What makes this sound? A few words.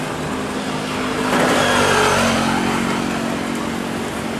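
vehicle engine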